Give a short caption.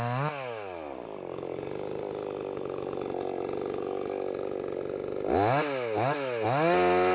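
MTM 62 SX two-stroke chainsaw cutting through a log at full throttle, steady under load.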